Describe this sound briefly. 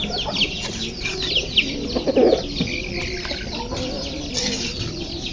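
Chickens clucking amid dense, rapid chirping of small birds.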